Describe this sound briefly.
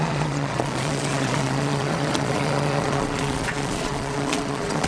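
A fishing boat's engine running with a steady low hum, with scattered sharp clicks and rustling from fish being worked free of a gill net.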